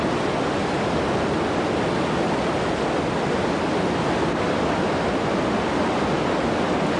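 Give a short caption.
Whitewater river rapids rushing steadily, a dense even noise of fast water over rocks with no change in level.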